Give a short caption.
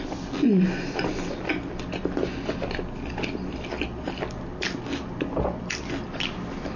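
Close-miked mouth sounds of a person biting and chewing a chicken quesadilla: scattered wet clicks through the whole stretch.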